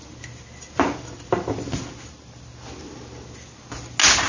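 Handling sounds of a homemade wooden trammel (wooden blocks on a dowel) being reset: light knocks about a half and one seconds in, then a louder, sharp scrape lasting about half a second near the end.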